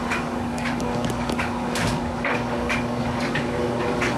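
A quiet room with a steady low hum and a scattering of soft, separate clicks and taps, about one or two a second.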